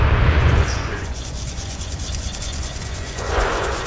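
Scratchy rubbing noise, like a hand rubbing a gritty surface: one stretch in the first second, then quieter, with a second swell near the end.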